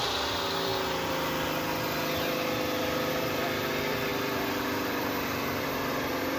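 Tractor engine running hard at a steady, loud pace during a pull. Its pitch dips slightly in the first few seconds, then holds.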